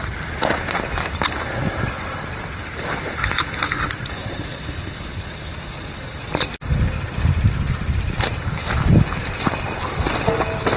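Footsteps on a dirt walking track with a few sharp clicks and knocks from the handheld camera, and a low rumble of handling noise from about six and a half seconds in.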